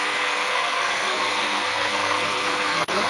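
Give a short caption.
Hurom slow juicer running steadily, its motor and auger whirring as it presses vegetables into juice.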